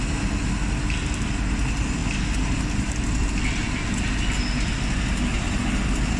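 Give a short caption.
CNC pole seam-welding machine running: a steady machine hum and noise, with a few short higher-pitched rasps now and then.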